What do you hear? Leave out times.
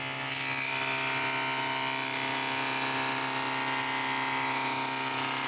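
Woodworking jointer-planer running with its motor humming steadily while a board is fed over the cutterhead, a loud cutting noise over the hum.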